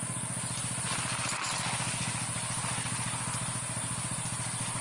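A motor idling steadily with an even, pulsing low hum. A single short knock comes about one and a half seconds in.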